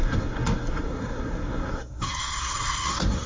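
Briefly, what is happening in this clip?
Water poured from a mug into a camp cooking pot, with clinks and knocks of cookware and food packets handled on a wooden counter.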